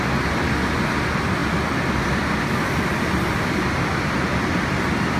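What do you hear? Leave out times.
Diesel engines of road-construction machinery running steadily, including a John Deere backhoe loader moving slowly over the roadway. A few short hisses come and go over the engine noise.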